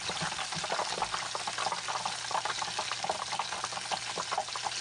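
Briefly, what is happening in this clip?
Ground-pork burger patties sizzling in butter in a skillet: a steady frying hiss.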